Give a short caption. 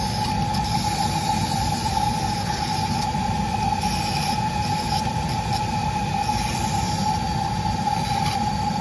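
Handheld rotary carving tool running steadily with a constant whine, its small burr cutting a pattern of round holes into a wood carving.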